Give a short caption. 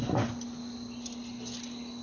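Rib eye steaks sizzling as they sear over hot charcoal on a kettle grill.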